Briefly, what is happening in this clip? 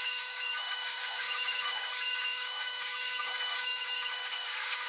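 Creality Falcon 2 laser engraver running a cutting job on foam: a steady high hiss with thin whines that step up and down in pitch as the head moves.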